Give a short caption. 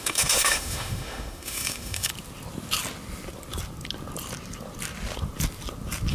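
Close-up biting and chewing of a fire-roasted smoky sausage, with crunching from its charred skin.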